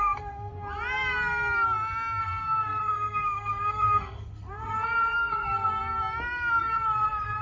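A cat yowling at another cat in a face-off: a short call, then two long, drawn-out yowls of about three to four seconds each.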